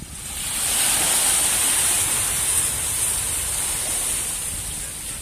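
Small sea waves washing at the shore, a hiss that swells about half a second in and eases off near the end, over a steady low rumble of wind on the microphone.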